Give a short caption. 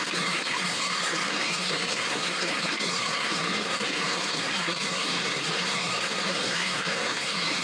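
Water trickling and splashing steadily in an aquarium sump, with many small drip-like ticks scattered through it.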